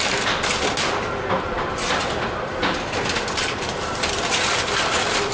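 Aluminium foil crinkling and rustling as it is laid over a roasting pan and pressed down around it, a dense run of crackles and small clicks.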